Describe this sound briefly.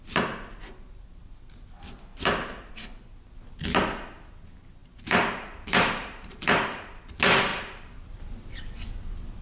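A knife chopping down hard onto a wooden cutting board.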